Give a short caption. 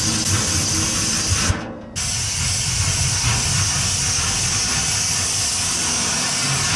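Compressed air at 100 PSI hissing steadily from a homemade blow-gun nozzle, blasting dust out of a gas water heater.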